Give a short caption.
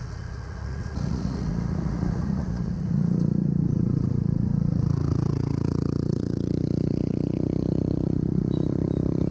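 Small motor scooter engine running as the scooter rides over a rough dirt road.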